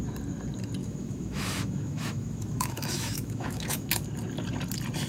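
A person slurping and chewing instant ramen noodles in broth, with several short slurps, the longest about three seconds in and another near the end.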